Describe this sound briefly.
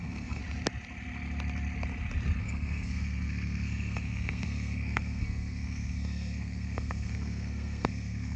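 Someone scrambling down a muddy ditch bank through vegetation: scattered clicks and rustles of footsteps, twigs and leaves.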